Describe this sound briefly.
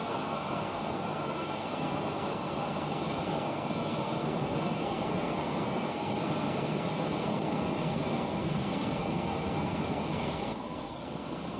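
Homemade forced-air diesel burner running, a steady rush of flame and blower air with a faint steady whine underneath. It is fitted with a 0.85 gallon-per-hour oil nozzle and a radial blower fan.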